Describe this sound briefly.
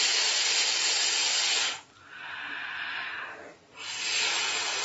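Air blown by mouth into the valve of a vinyl inflatable swimming pool: four long breaths of rushing air.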